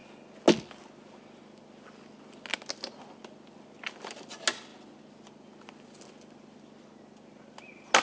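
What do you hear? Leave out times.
Dead branches cracking and snapping in a few separate sharp breaks as deadwood is gathered for firewood.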